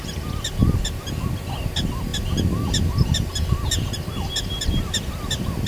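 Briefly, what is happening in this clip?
Prairie-dog-town ambience: many short high chirps and calls from birds and black-tailed prairie dogs.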